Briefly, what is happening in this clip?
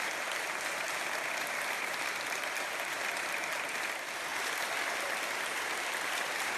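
Long, steady applause from an audience, many hands clapping at once.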